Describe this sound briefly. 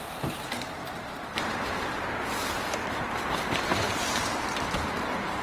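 Mountain bike tyres rolling over a dirt trail strewn with dry leaves, a steady noise that grows fuller later on, with a few knocks from the bike and ground.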